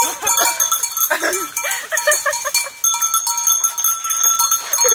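Bells clanking and ringing as sheep run about, over patter and rustle on leaf-covered ground.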